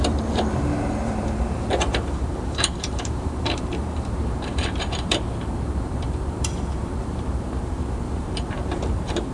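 Irregular sharp metal clicks and taps of bolts, nuts and washers being fitted and worked by hand on a UTV door's rear window-track bracket, over a steady low rumble.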